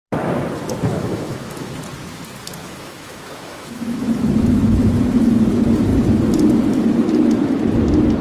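Thunderstorm: a clap of thunder breaks suddenly just after the start and dies away over steady rain, then a low rolling rumble of thunder builds from about three and a half seconds in.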